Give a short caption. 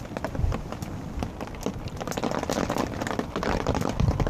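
Wood fire crackling in a small titanium wood stove, with irregular sharp snaps and pops. A few bouts of rustling handling noise come and go.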